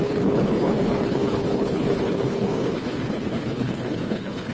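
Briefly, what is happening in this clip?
Kawasaki ZX-10R sportbike's inline-four engine accelerating hard.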